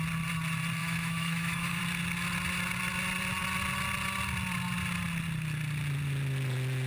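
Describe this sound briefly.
IAME Leopard 125cc two-stroke kart engine running at high revs.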